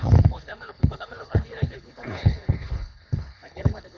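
Indistinct men's voices talking in short bursts, broken by several dull low thumps.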